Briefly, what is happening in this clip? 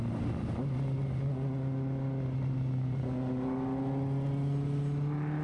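Kawasaki Ninja ZX-4RR's inline-four engine through an SC-Project exhaust, heard from on the bike: the revs climb and drop again and again as it shifts through the gears.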